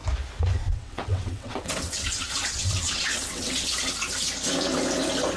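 A few light knocks of a plastic container being handled, then a kitchen tap running steadily into a stainless-steel sink for about four seconds before it stops.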